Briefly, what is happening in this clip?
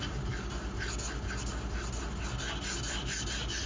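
The steel blade of a Bark River Bravo EDC knife rubs back and forth in repeated scratchy strokes across a 2000-grit Nubatama Ume whetstone. The strokes grind behind the edge to thin it and blend the bevel, not yet touching the apex.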